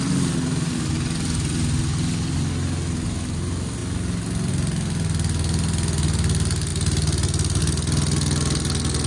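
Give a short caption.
Small petrol lawn mower engine running steadily in two stretches.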